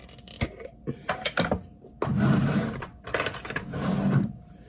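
Glass jar being handled and its screw-top lid twisted off: a few sharp clicks and knocks, then two longer scraping sounds of about a second each.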